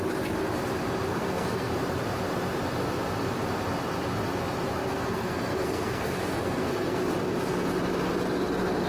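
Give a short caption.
Steady mechanical drone of a diesel Freightliner M2 party bus running, heard inside its passenger cabin.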